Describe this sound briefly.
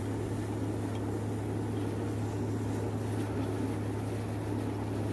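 John Deere 5310 tractor's three-cylinder diesel engine running steadily under load, driving a PTO rotavator through banana residue; a loud, even drone with the churning of the rotor blades in the soil.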